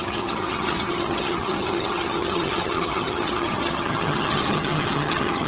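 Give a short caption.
Small electric flat-die pellet mill running steadily while pressing fish feed, with a dense crackle of clicks and rattles over its motor hum.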